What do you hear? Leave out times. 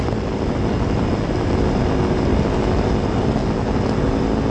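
Kawasaki D-Tracker's single-cylinder four-stroke engine pulling away.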